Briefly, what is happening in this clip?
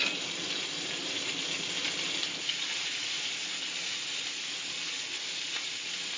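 Bacon sizzling in hot oil in a frying pan: a steady, crackling hiss. A few sharp clicks sound now and then as wooden chopsticks stir the bacon against the pan.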